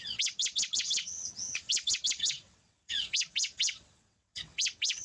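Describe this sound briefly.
Bar-winged prinia (ciblek) singing loudly, with fast runs of sharp repeated notes and short chirping phrases.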